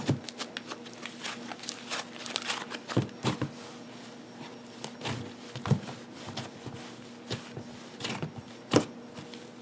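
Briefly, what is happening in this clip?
Hands squishing, pressing and stretching a soft blue slime, giving irregular sticky pops and crackles.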